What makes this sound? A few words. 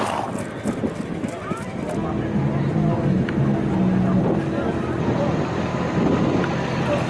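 utility vehicle engine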